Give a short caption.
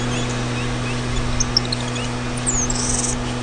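Scattered high-pitched chirps and short whistled animal calls over a steady low hum.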